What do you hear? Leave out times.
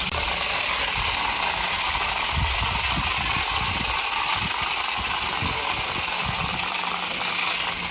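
Toy remote-control stunt truck driving on concrete: its four small electric drive motors and gears whirring steadily, with a light rattle from the plastic mecanum-style wheels.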